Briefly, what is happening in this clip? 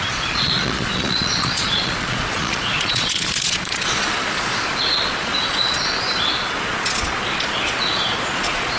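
Outdoor ambience with small birds chirping now and then, and a few short sharp clicks.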